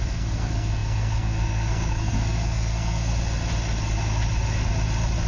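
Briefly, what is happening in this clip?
Diesel engines of a Mahindra 555 DI four-cylinder tractor and a JCB backhoe loader running together at a constant speed, a steady low drone with no revving.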